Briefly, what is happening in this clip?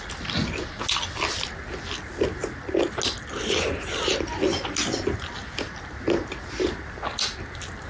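Close-miked chewing and biting of rice with fermented bamboo shoot (soibum) dishes: many short crunches and wet mouth clicks.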